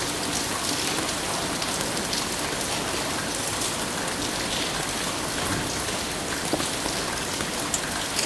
Carrer de Joan Blanques, Barcelona, España - Rain15042020BCNLockdown
Recorded from a window in Barcelona during the COVID-19 lockdown. Raw field recording of rain and some street noises, such as cars and birds. Made using a Zoom H2.